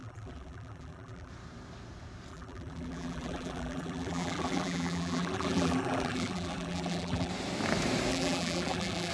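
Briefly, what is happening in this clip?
Nissan Patrol off-roader's engine idling.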